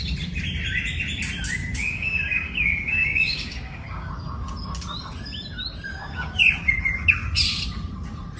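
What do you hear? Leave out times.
Several birds singing together in a morning chorus: quick runs of repeated high chirps from different birds overlapping one another.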